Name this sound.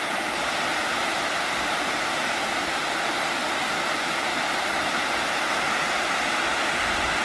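dam overflow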